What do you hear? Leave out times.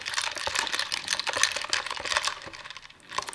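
A metal spoon stirring star-shaped plastic charms and glue in a plastic tub, with rapid small clicks and scrapes against the plastic, as slime activator is poured in from a plastic bottle.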